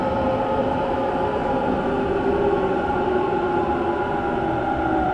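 Inside the passenger cabin of a Hanshin 1000 series electric train as it slows for a station stop: steady running noise with the several-tone whine of its inverter-driven traction motors.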